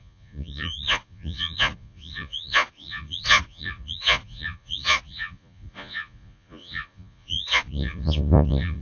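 Young golden eagle calling: a long series of short, high, sharp yelps, about two or three a second, each rising then falling in pitch. A low rumbling noise on the microphone swells near the end.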